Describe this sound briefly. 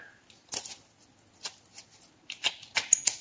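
Slime being squeezed and mixed by hand in a glass dish: sticky crackling and popping clicks.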